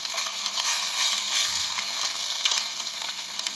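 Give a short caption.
Drops of gram-flour batter frying in hot oil for boondi.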